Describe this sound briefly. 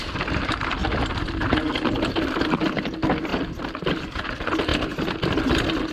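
Mountain bike rattling down a rocky trail: tyres crunching over loose stones and the bike clattering on the bumps, with a steady buzz underneath.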